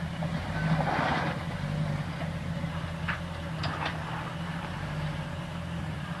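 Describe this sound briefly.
Jeep Wrangler engine running steadily at low revs as the vehicle crawls over rocks, with a low, even engine note.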